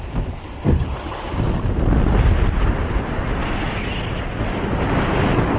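Wind buffeting the microphone and water rushing and splashing along the hulls of a small sailing trimaran under way, with a single thump about half a second in.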